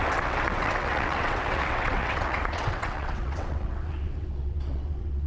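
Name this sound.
applause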